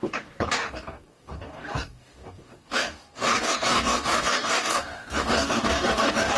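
Handsaw cutting through an ash board along a marked line: a few short starting strokes, then steady, even full strokes from about halfway in.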